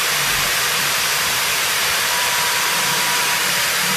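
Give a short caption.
Electric drill spinning a wire wheel brush, with small rusty lock parts pressed against the bristles to scrub off rust: a steady whirring hiss with a faint whine.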